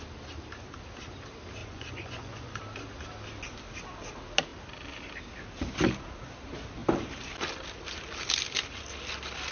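Hand vegetable prep: a peeler scraping a carrot in a series of short strokes, then a few knocks as vegetables go into a steel bowl. Near the end comes a louder crisp snapping and tearing as leaves are pulled off a stalk of leafy greens.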